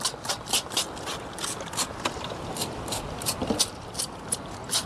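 Plastic trigger spray bottle squeezed over and over, a quick run of short spritzes, roughly four a second, spraying the inside of a plastic cooler.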